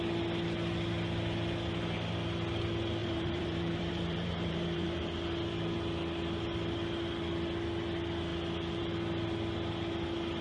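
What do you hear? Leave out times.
A light plane's low rumble on approach.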